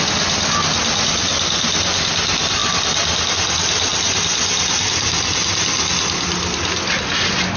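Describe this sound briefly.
Rooftop water sprinklers hissing as they spray onto a wet tiled concrete roof, over a steady low hum.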